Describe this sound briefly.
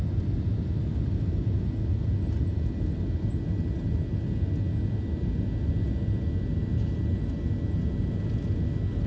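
Steady low rumble of a Boeing 737-900 heard from inside the cabin as the jet rolls along the ground, its CFM56 engines at low thrust, with a faint steady high whine over it.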